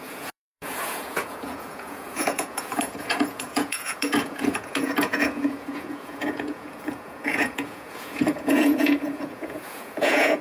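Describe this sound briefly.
Steel tubes, nuts and washers clinking and clattering as they are handled and slid onto threaded steel rods by hand, in irregular small knocks and rattles.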